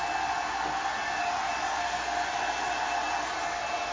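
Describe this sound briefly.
Handheld hair dryer running steadily, blowing air with an even whine over freshly sprayed stencil paint to dry it.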